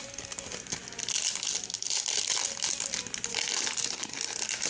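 A Bowman Chrome trading card pack's wrapper crinkling in the hands as it is opened, a dense run of crackles that thickens from about a second in.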